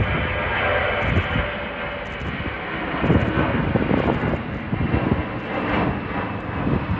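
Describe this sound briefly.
Airbus A319 airliner's jet engines at takeoff climb power, a loud roar with a high whine that slowly falls in pitch.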